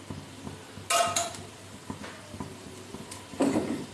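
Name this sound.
cooking utensils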